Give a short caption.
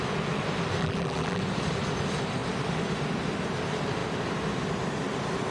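New York City subway train pulling out of the station, the cars rumbling steadily over the track.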